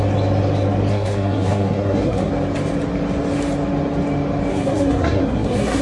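Steady machine hum with a constant low tone, and a few faint ticks.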